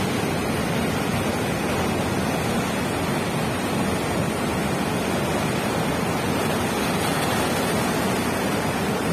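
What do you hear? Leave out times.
Ocean surf breaking and washing up over a rocky, sandy shore.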